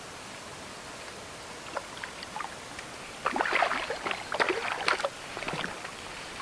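Water splashing as a carp is grabbed by hand and hauled out of the water, a few light splashes and drips first, then a burst of thrashing splashes about three and a half seconds in.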